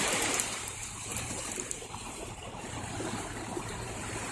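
Steady outdoor background noise: a high, even hiss over a faint low hum, with a few light clicks in the first second.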